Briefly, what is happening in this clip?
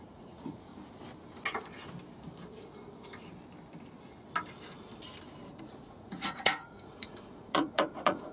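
Steel spanners clinking and scraping against a lathe's collet chuck and nut as the collet is tightened by hand: irregular sharp metal clicks and clanks, several coming in quick clusters.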